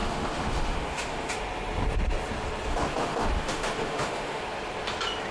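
Scattered light clicks and taps of small tools and parts being handled on a workbench, with a few soft low thumps in the first half, over a faint steady hum.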